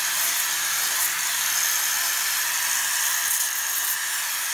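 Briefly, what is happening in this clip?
Handheld angle grinder with a hoof-trimming disc running steadily as it grinds down a dairy cow's hoof.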